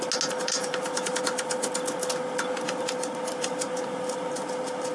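Knife rapidly chopping green onions on a wooden cutting board, a quick run of sharp taps that is loudest in the first second and then goes on more lightly.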